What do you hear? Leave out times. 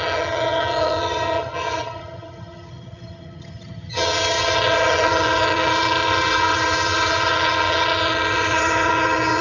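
Diesel locomotive's multi-chime air horn sounding the grade-crossing signal.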